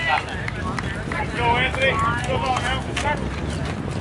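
Unintelligible voices of people at the ballfield calling out during a play, over a steady low background rumble.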